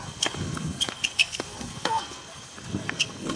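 Tennis play on outdoor hard courts: a run of sharp ball strikes and bounces in quick succession, with a brief squeak about two seconds in and faint voices underneath.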